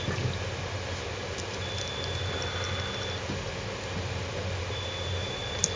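Steady low rumble of a car's engine and tyres on a snowy road, heard from inside the cabin. A faint thin high tone comes and goes a couple of times.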